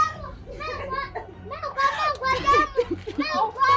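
A child shouting and crying in protest at being pulled away, in a high-pitched voice broken into short bursts.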